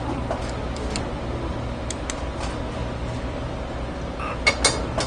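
Hand tools clicking and clinking against the metal of a diesel engine's cylinder head: scattered sharp taps, with two louder clinks close together near the end.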